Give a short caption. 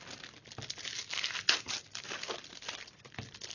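Foil trading-card pack wrappers crinkling and tearing as packs are handled and opened, an irregular run of crackles and rips.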